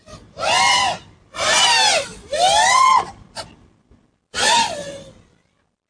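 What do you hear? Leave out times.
FPV mini quad's motors and propellers whining in short throttle pumps.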